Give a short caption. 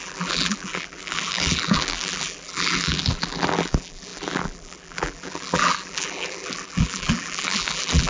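Dry pine needles, twigs and forest duff crunching and crackling as a wooden-handled digging stick rakes through them and feet step over the branches. The snaps come irregularly.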